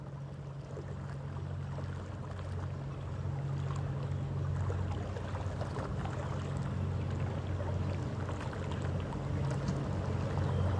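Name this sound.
ship engine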